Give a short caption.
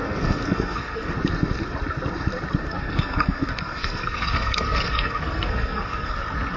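Underwater sound picked up through a dive camera housing.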